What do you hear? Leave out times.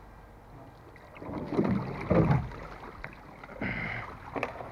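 Water sloshing, splashing and running off a large rusty metal panel as it is hauled out of the canal on a magnet and dragged onto the grassy bank.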